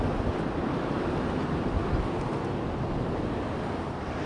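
Sea surf washing and breaking against the boulders of a rock jetty, a steady rushing noise, with wind noise rumbling on the microphone.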